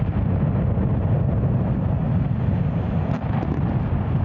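Deep continuous rumble of a demolished 300 ft concrete cooling tower collapsing after its explosive charges, with a few sharp cracks about three and a half seconds in.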